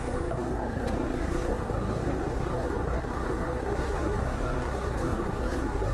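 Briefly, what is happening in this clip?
Utility ATV engine running steadily while riding a rough dirt trail, with a few brief sharp clicks and knocks along the way.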